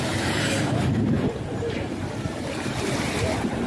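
Steady splashing rush of water from a plaza fountain's small jets, with wind buffeting the microphone.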